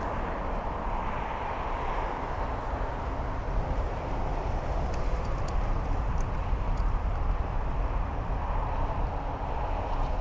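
Steady wind rumble on the camera microphone with tyre noise from an electric mountain bike riding along. A faint steady hum joins after about two and a half seconds.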